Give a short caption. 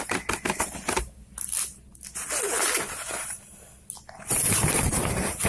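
Baking soda being tipped and pushed down a rolled newspaper funnel into a bottle: the paper rustles and crinkles.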